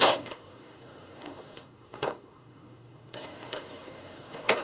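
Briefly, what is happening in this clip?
CD player disc tray opening and closing, its mechanism driven by a rubber band fitted in place of the worn belt. Clunks and clicks come as the tray moves and a disc is set on it.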